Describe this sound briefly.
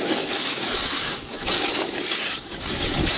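Wind buffeting the microphone.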